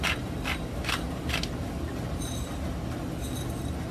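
Metal spoon stirring mashed potatoes against the side of a stainless steel pot: rhythmic scraping strokes about two a second, then two brief high-pitched squeals in the second half.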